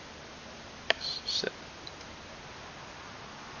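Two faint metallic clicks about half a second apart as the connecting rod of a Kawasaki KX125 two-stroke is rocked forward and back on its crank pin, with a short hiss between them. The clicks are the free play of a worn lower rod bearing.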